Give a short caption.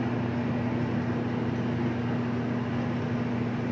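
Steady low hum under an even hiss of background noise.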